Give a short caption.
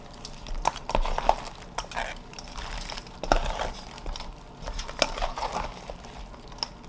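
Cut pieces of blue swimming crab being tossed by gloved hands with wet chili seasoning in a large stainless steel bowl: irregular wet squishing and crackling of shells against each other and the bowl.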